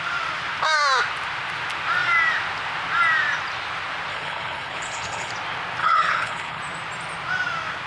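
American crow calls, the begging cries of a fledgling crow: about five separate calls, the loudest about a second in and another loud one past the middle.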